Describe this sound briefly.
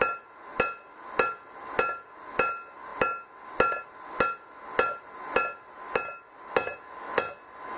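Hand forging.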